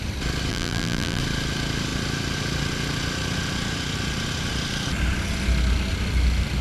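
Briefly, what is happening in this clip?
TVS Apache 200 4V's single-cylinder engine running while riding, with heavy wind rumble on the microphone.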